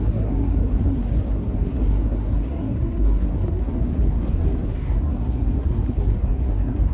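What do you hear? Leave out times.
Steady low road and engine rumble heard inside a motorhome's cab while it drives along a paved road.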